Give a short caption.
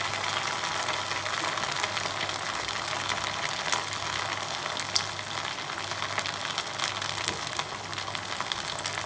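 Sabudana vada deep-frying in hot oil in a kadai on medium flame: steady sizzling thick with fine crackles and pops.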